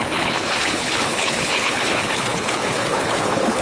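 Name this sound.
applause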